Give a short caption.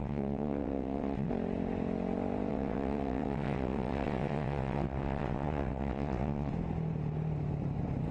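Dirt bike engines running on a trail ride, the pitch swinging up and down again and again as the throttle is opened and closed through the gears.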